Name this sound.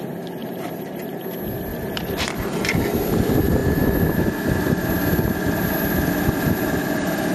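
electric fan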